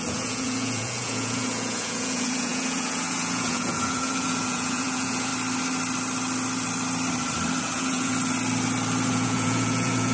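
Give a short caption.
Diesel engine of a trailer-mounted concrete pump running steadily with an even hum.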